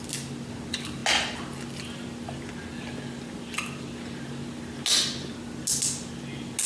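Crab shell cracking and snapping as it is broken open with the fingers: about seven sharp, separate cracks, the loudest about one and five seconds in. A faint steady hum underneath.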